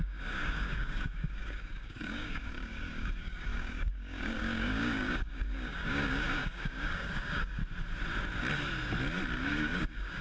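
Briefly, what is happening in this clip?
Motocross dirt bike engine revving up and falling back again and again as it is ridden hard over the track, with short drops where the throttle is shut. It is heard from a helmet-mounted camera on the rider.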